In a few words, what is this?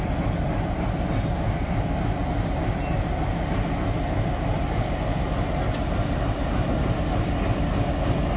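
diesel locomotive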